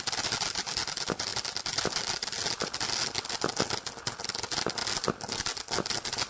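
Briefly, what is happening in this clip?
Scorpion 'Mystic Fountain' ground fountain firework burning, with dense crackling as it sprays sparks.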